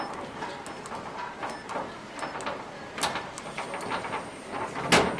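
Buttons of a push-button combination lock on a locker clicking one after another as a code is keyed in, followed by a louder clunk near the end as the lock's knob is turned to release the latch.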